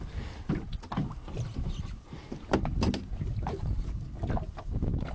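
Wind rumbling on the microphone, with several sharp knocks and bumps on the boat. The loudest knock comes about two and a half seconds in.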